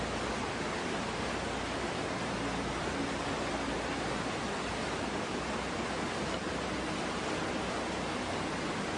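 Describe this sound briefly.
A small waterfall pouring into a rocky pool: a steady, even rush of falling and churning water that does not change.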